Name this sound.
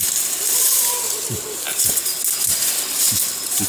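rustling vegetation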